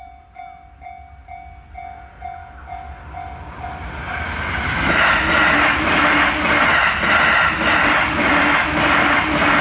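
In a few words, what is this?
train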